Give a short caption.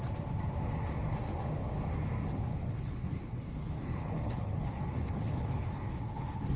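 Steady low rumble of a moving passenger train heard from inside the carriage, with a thin tone that comes and goes several times.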